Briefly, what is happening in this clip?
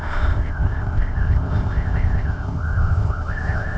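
Motorcycle engine running steadily under way, heard close from the handlebars as a dense, even low pulsing.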